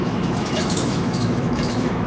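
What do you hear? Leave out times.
Small birds chirping now and then in short high calls over a steady outdoor background hiss.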